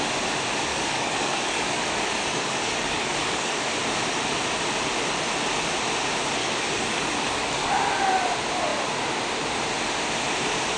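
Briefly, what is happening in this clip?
Waterfall pouring into a rock pool: a steady, unbroken rush of falling water.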